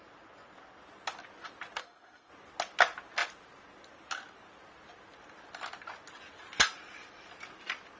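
Scattered clicks and snaps of a microwave oven's plastic control-panel housing being handled while its circuit board is unclipped and pulled out, with the sharpest snap about six and a half seconds in.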